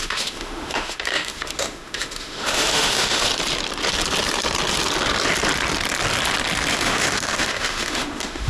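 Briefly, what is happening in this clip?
Plastic packing wrap being handled and crinkled while small parts are wrapped: a continuous irregular rustling with sharper crackles.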